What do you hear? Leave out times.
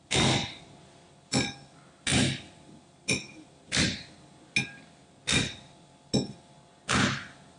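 Green rubber frog-shaped squishy toy being pressed and squashed against a ceramic bowl.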